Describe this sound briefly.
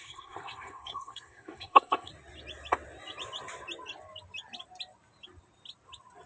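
A hen clucking softly and chicks peeping as they feed, with scattered sharp taps of beaks pecking at the feed bowl, in clusters several times.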